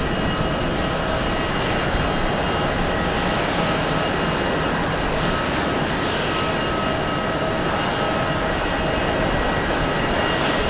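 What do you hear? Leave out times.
Jet airliner's twin turbofans at takeoff power.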